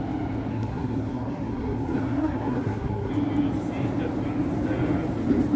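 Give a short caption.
Singapore MRT train in motion, heard from on board: a steady rumble of wheels and running noise.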